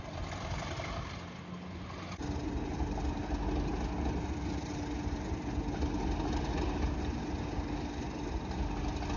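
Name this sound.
diesel locomotive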